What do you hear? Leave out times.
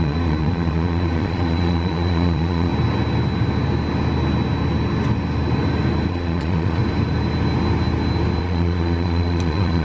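Twin Pratt & Whitney Canada JT15D turbofans of a Hawker Beechcraft 400XP running at idle, heard from inside the cabin as a steady whine with a high tone.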